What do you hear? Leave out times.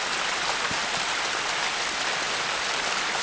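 A thin sheet of water running and splashing down sloping bare rock slabs, a steady rushing hiss with no change.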